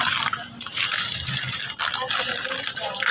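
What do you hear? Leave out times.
Damp sand-and-cement mix crunching and crumbling as it is worked by hand, in a series of irregular sharp crunches.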